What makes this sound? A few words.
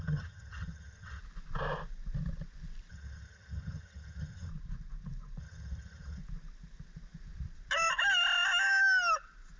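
rooster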